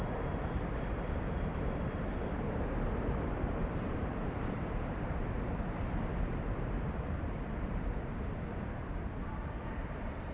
Mannesmannufer, Düsseldorf, Deutschland - Düsseldorf, KIT, exhibition hall, tube entry
Inside the under earth exhibition hall near the entry. The sound of the Rheinufertunnel traffic reverbing in the tube like architecture construction. Also to be heard: sounds from the cafe kitchen above.
This recording is part of the intermedia sound art exhibition project - sonic states
soundmap nrw - sonic states, social ambiences, art places and topographic field recordings
Düsseldorf, Germany, 22 November